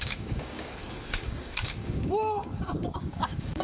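A handboard's deck and wheels clacking sharply against a stone ledge during a flip trick: three quick knocks in the first two seconds.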